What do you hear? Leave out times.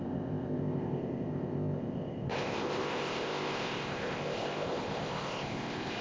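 F-35B Lightning II's F135 jet engine and lift fan in a vertical-landing hover.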